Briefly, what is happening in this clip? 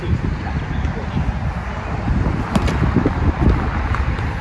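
Wind buffeting the microphone.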